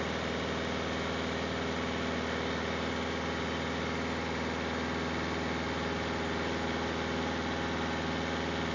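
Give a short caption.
Light single-engine airplane's piston engine and propeller droning steadily in flight, heard from inside the cabin.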